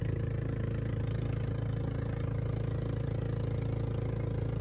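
Engine of a motorized outrigger boat (bangka) running steadily as the boat moves under way across open water.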